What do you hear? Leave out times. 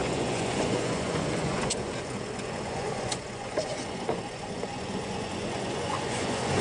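1938 Austin 10 Cambridge's four-cylinder side-valve engine running while driving in slow town traffic, heard from inside the car.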